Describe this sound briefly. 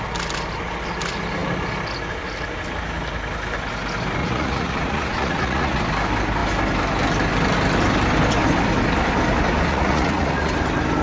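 Diesel engine of the locomotive-styled trailer bus idling at a stop, a steady low hum.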